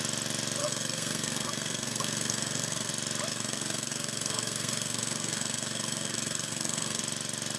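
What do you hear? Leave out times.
A small motor running steadily and loudly.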